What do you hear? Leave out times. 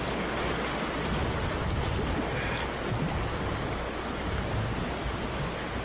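Steady rushing of creek water with wind buffeting the microphone.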